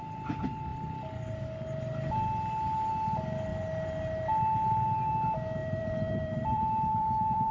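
Railway level-crossing alarm giving a two-tone warning, alternating between a lower and a higher tone about once a second, over the low rumble of a passing passenger train.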